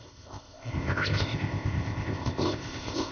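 Sliced onions, garlic and whole spices frying in oil in a large metal kadai (wok), stirred with a metal spatula that scrapes and clicks against the pan. The stirring and sizzling pick up about half a second in.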